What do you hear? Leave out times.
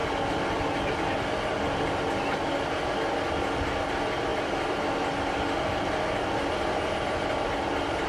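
GWR diesel multiple unit standing with its engines idling: a steady hum with a few held tones over a low rumble.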